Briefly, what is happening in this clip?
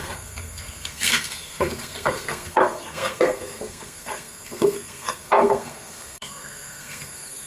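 Hammer blows on wood.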